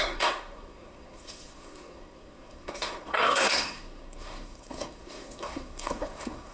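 Kitchen utensils clinking: a few quick metal clicks at the start, a louder clatter about three seconds in as salt is added, then a steel ladle tapping and scraping in a metal pan of coconut-milk stew as it is stirred.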